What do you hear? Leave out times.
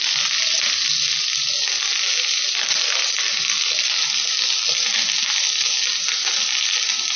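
Jelly pudding cubes sizzling and crackling on a hot waffle iron's plates: a dense hiss full of small pops.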